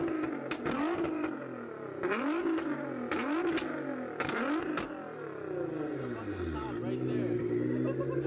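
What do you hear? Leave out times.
Nissan GT-R R35's twin-turbo V6 revved hard while parked.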